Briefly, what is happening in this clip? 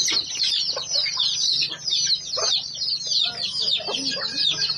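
Backyard chickens feeding: hens clucking in short calls over a constant dense, high-pitched chirping.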